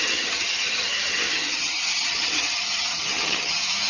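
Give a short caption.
Angle grinder with an abrasive disc grinding the cut edge of a porcelain tile strip to make it smooth and neat.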